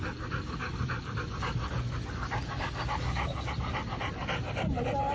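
Dog panting rapidly, winded from a tug-of-war that has gone on for about nine minutes. A short voice-like sound rises and falls about four and a half seconds in.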